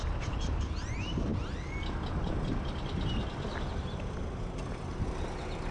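Heavy vehicle engine running steadily with a low rumble, with faint high chirps and ticks over it.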